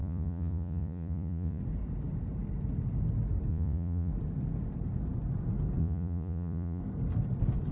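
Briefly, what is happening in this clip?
Steady road and engine noise heard from inside a moving car.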